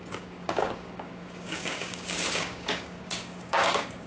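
Handling of costume jewelry and its packaging on a tabletop: several sharp clicks and knocks as a small earring box is set down and pieces are picked up, the loudest near the end, with a crinkling rustle of the bag about two seconds in.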